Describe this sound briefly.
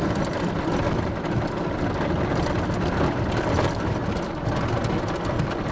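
Steady, loud rumble inside an ultralight plane's cockpit as it rolls across a grass airfield.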